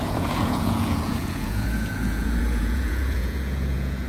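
A low engine rumble that swells about one and a half seconds in and holds steady, with rustling handling noise at the start.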